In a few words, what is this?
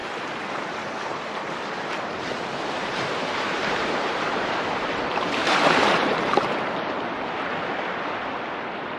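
ocean waves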